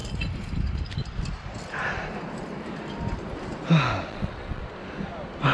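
Wind buffeting a head-mounted camera's microphone in an uneven low rumble, with a few faint clicks early on and short breathy voice sounds about two and four seconds in.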